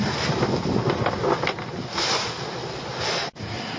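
Wind on the microphone with rustling and a few light knocks from movement close by. The sound cuts out for an instant near the end.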